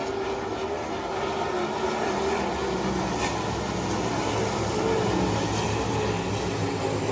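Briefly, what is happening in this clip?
Sprint car engines running around a dirt oval: a pack of cars making a steady, wavering drone that grows gradually louder.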